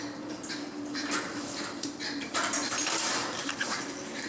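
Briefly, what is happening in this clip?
Lift car running in its shaft, heard from on top of the car: a steady hum with scattered metallic clicks and clanks.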